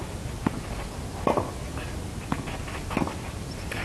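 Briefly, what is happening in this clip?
Tennis rally on a clay court.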